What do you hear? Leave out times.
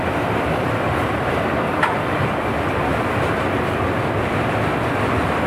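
A train passing close by.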